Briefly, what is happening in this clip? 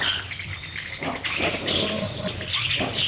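Birds chirping and twittering steadily, with scattered short rustles and soft knocks of a small animal moving on a towel.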